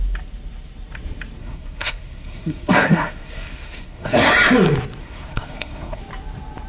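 A person coughs twice, briefly: once about three seconds in and again, longer, about four and a half seconds in. Faint clicks of handling come between the coughs.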